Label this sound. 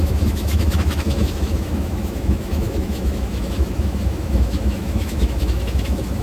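paintbrush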